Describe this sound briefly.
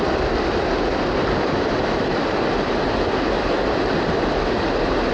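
Swollen creek water rushing steadily, a continuous rush of fast-flowing water running high after a typhoon.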